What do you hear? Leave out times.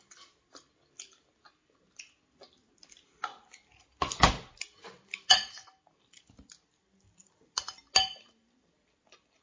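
A person eating rice by hand up close: chewing and wet mouth and finger sounds, with a few louder clinks and knocks from the bowl.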